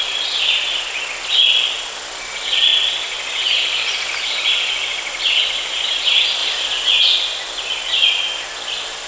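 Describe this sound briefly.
Woodland ambience.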